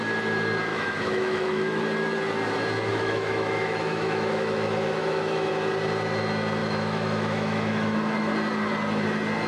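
1990 Eureka Model 1432 upright bag vacuum cleaner running steadily while it is pushed over carpet, its motor holding one steady pitch over a rushing of air.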